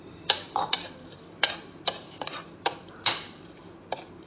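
Steel spoon scraping and clicking against a plate while stirring dried chilli flakes together with chilli seeds, in a series of about eight irregular strokes.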